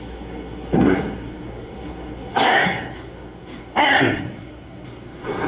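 A man coughing four times, short sharp coughs about one and a half seconds apart. The second and third are the loudest.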